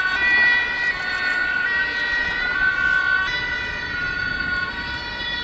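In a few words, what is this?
siren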